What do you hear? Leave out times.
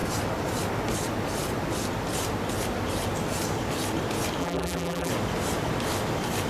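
Paper taped over a raised sign on a stone wall, being rubbed by hand to take a rubbing of the emblem and lettering.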